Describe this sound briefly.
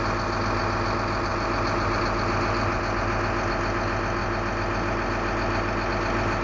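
Case CX330 excavator's Isuzu six-cylinder turbo diesel idling steadily.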